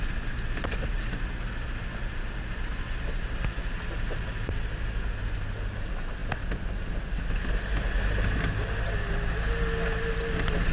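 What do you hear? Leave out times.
Land Rover engine running steadily at low speed, with occasional sharp knocks and rattles from the vehicle over the uneven track.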